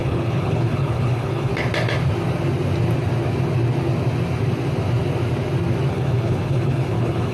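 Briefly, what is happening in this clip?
Steady low background hum of the room.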